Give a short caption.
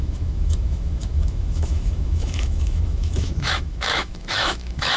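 Craft foam being handled and pressed on a work table.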